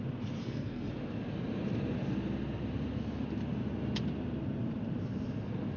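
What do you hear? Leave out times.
Interior noise of a car being driven: a steady low rumble of engine and tyres on the road.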